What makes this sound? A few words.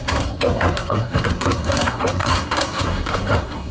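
cheese grater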